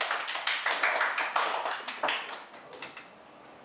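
Applause from a small audience, dense at first and thinning to scattered claps by the end. About halfway through, a thin high steady tone comes in and holds.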